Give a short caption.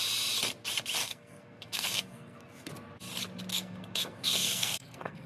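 Drill boring a hole through an aluminium radiator hose filler neck clamped in a bench vise. A few sharp clicks and knocks come first.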